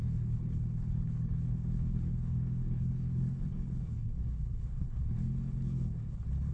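Mitsubishi Lancer Evolution IV's turbocharged 4G63 inline-four running at low revs as the car creeps along, a steady low exhaust drone whose pitch wavers up and down a little from about three and a half seconds in.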